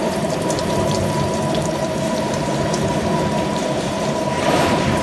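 Gear hobbing machine cutting the teeth of a large spur gear, running steadily with a constant whine, over a hiss of coolant oil pouring onto the cut. The hiss swells briefly near the end.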